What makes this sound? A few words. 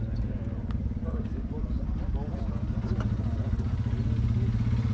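engine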